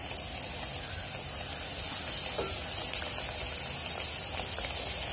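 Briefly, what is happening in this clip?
Hot oil sizzling steadily as gram-flour-battered, breadcrumb-coated jackfruit leaves deep-fry in a pan.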